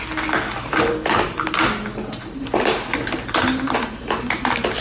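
A pen tip scratching and tapping on notebook paper while colouring, in short, irregular, faint strokes.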